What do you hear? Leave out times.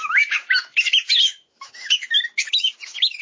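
A boy's ranting voice sped up so far that it has become rapid, high-pitched squeaky chatter with no words left to make out. It climbs higher and gets denser as it goes, ending as an almost continuous chirping twitter.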